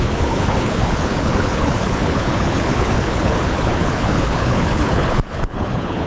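Steady, even rushing roar of a roughly 100-metre waterfall and the shallow river running over boulders, with a brief dropout about five seconds in.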